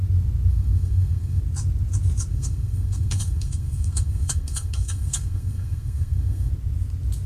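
A fine-tooth plastic comb scraping along a dry, flaky scalp between locs, lifting dandruff: a quick run of about a dozen short, dry scratches in the middle. A steady low rumble sits underneath throughout.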